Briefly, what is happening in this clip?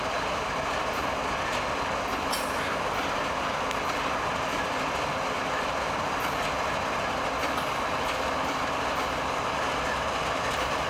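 Canadian Pacific GE ES44AC diesel-electric locomotives running as they roll slowly past at close range: a steady engine rumble mixed with the noise of wheels on rail.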